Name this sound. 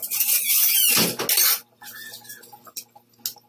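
spoon in pot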